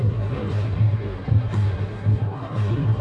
Calgary, AB, Canada - Century bowling
8 December 2015